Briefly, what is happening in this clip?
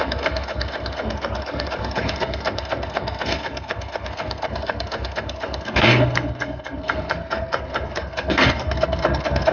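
Dürkopp Adler 467 long-arm industrial sewing machine stitching through fabric in a fast, even run of needle strokes.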